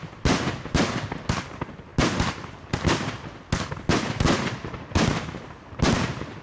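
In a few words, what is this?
fireworks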